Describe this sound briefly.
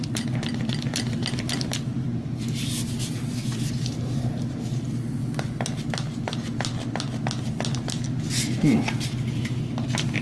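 Plastic trigger spray bottle pumped again and again with its nozzle pressed against a film cleaner pad. It gives an irregular run of small sharp clicks as the pad is soaked with cleaning fluid.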